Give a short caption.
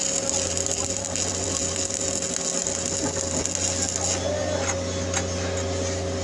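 Stick (shielded metal arc) welding on a carbon steel pipe joint: the arc's steady crackling hiss over a constant low hum.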